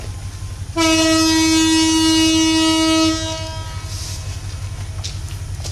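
Horn of a CC 205 diesel locomotive sounding one long, steady blast of a little over two seconds, starting about a second in: signal 35, the driver's acknowledgement of the departure signal. Under it a steady low rumble.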